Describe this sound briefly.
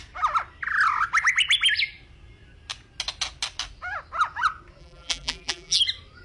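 White-rumped shama (murai batu) giving its harsh 'kretekan' call.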